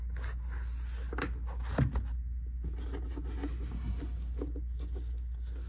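Hands working at a golf cart's air filter housing and intake hose: faint rubbing and a few light clicks, with one sharper knock almost two seconds in, over a steady low hum.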